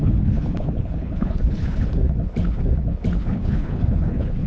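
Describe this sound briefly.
Fishing boat's engine running steadily, a dense low rumble with wind buffeting the microphone, and a few light knocks.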